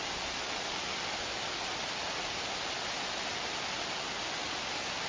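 Waterfall: water pouring steadily over rocks as an even rushing noise.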